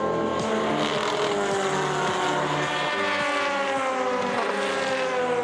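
Race car engine going by at speed, its note falling steadily in pitch over several seconds as it passes.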